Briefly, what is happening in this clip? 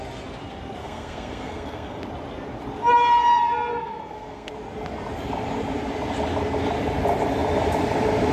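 Indian Railways express train approaching at speed.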